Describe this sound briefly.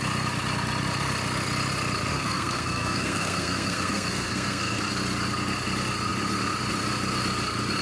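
Brand-new YD100 two-stroke motorized-bicycle engine idling steadily, running gently while still in its break-in period.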